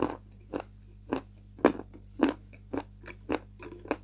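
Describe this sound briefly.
Close-up biting and chewing of crunchy food.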